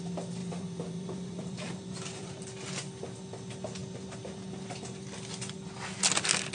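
Packaging crinkling and rustling as it is handled, faint and scattered at first and much louder from about five and a half seconds in, over a faint steady hum.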